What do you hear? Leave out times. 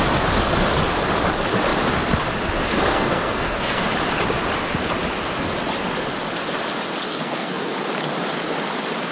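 River rapids rushing and splashing around a whitewater kayak, with wind buffeting the microphone.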